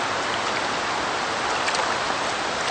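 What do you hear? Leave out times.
Shallow river water flowing steadily, an even rush of current.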